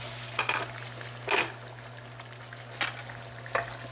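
Chicken and potatoes sizzling softly in a frying pan while a wooden spatula stirs them, making about five short scrapes and knocks against the pan, the loudest about one and a half seconds in. A steady low hum runs underneath.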